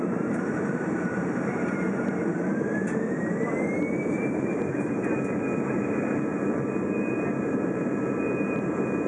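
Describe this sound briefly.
Airbus A320 jet engines heard from inside the cabin, spooling up to takeoff thrust for the departure run.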